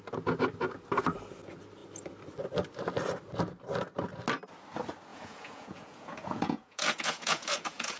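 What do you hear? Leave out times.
Irregular metal clicks, taps and scraping of a spanner and tap fittings being handled under a galley sink.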